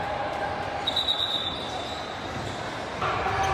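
Sports hall din during a match: balls thudding as they are hit and bounce, with voices echoing in the large hall. A high steady tone sounds for about two seconds starting half a second in, and the noise grows louder shortly before the end.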